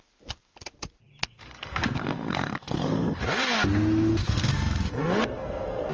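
A few sharp clicks of a key turning in an ignition, then a motorcycle engine starts and revs, its pitch rising and falling. Near the end it pulls away, climbing in pitch in steps as it shifts up through the gears.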